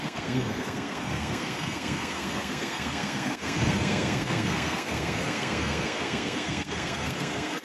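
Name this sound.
wind noise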